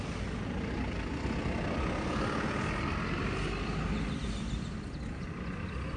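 Steady low rumble of motor traffic, swelling for a couple of seconds in the middle as a vehicle passes.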